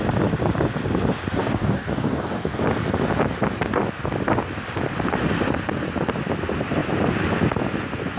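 Wind buffeting the microphone and water rushing along the hull of a moving longboat, with the boat's motor running underneath.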